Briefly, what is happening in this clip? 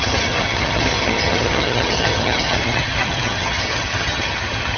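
Freight train rolling past, a string of boxcars and tank cars, with the wheels clacking steadily over the rail joints over a constant rumble.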